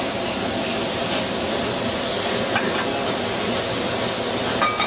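Steady background noise of a restaurant kitchen: an even hiss over a low rumble, typical of the ventilation hood and a hot grill.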